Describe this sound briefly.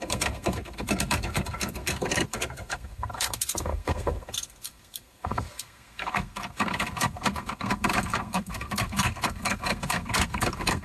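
Hands working plastic dash trim and small screws around a car stereo: irregular clicks, rattles and scraping of plastic and small metal parts, with two short pauses.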